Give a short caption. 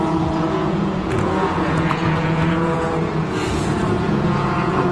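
Front-wheel-drive race cars lapping a short oval. Several engines rev up and down as the cars pass.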